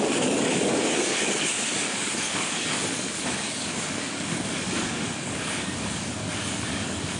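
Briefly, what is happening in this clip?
Freight train: loaded gondola cars rolling past close by, wheels clacking and rumbling over the rail joints.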